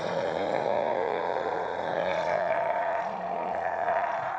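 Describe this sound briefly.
A man's loud, straining roar. A short burst comes first.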